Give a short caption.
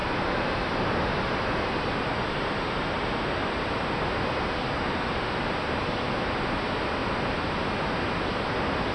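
Steady rush of airflow over the onboard camera microphone of a small Eachine Micro Skysurfer RC plane in flight, with a faint motor and propeller whine that wavers slightly in pitch under it.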